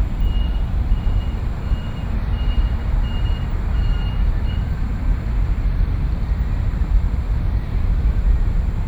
台東市馬卡巴嗨公園 - Sitting on the beach
Sitting on the beach, Sound of the waves, People walking, Near the temple of sound, The distant sound of fireworks, Binaural recordings, Zoom H4n+ Soundman OKM II ( SoundMap2014016 -25)